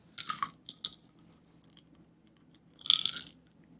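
A small white plastic bottle being handled and opened, with short crackly rattles about half a second in and again around three seconds in, and a few small clicks between.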